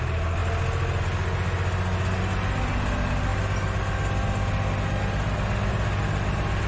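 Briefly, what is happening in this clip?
Farm tractor's diesel engine running steadily while pulling a disc harrow, heard from inside the cab.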